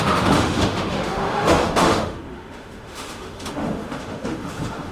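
Tram's sliding passenger doors closing at a stop, with a loud thud as they shut about two seconds in.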